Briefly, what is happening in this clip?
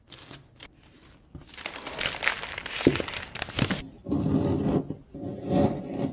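Kitchen food-preparation sounds: a run of clicks, taps, scrapes and rustles from utensils, bowls and food, broken by short silent gaps.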